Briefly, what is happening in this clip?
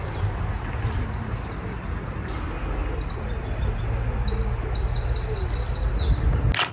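Songbirds singing high chirps and rapid trills over a steady low rumble.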